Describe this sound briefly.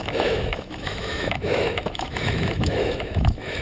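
Mountain bike rolling over a dirt trail: tyre noise and rattling, with the rear hub's freewheel ticking as it coasts.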